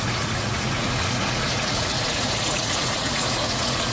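Seasoned chicken pieces sizzling steadily in oil in an aluminium pot as they brown.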